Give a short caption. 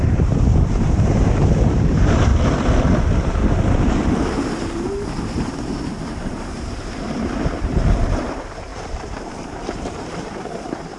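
Wind buffeting the action camera's microphone during a descent of a ski slope.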